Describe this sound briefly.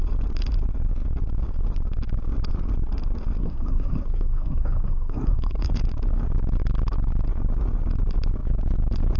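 Steady low rumble of a car driving, road and engine noise heard inside the cabin, with faint scattered ticks and rattles.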